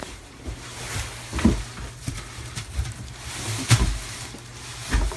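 Clear plastic wrapping on a Century BOB XL punching dummy rustling and crinkling while the dummy is lifted out of its cardboard box, with a few dull thumps, the loudest about 1.5 and 3.5 seconds in.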